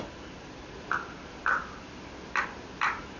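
Five short, light clinks of a spoon against a spice jar as half a spoonful of garlic powder is measured out; the first is the loudest, and some ring briefly.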